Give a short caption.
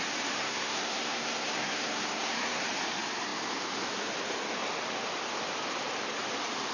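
Shifen Waterfall, a wide curtain waterfall about 40 m across with a 20 m drop, pouring into its plunge pool.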